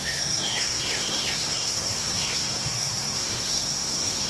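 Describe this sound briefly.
Late-summer insect chorus of crickets and katydids.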